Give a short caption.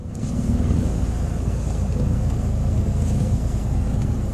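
Car engine running steadily, heard from down in the cabin footwell, a continuous low hum.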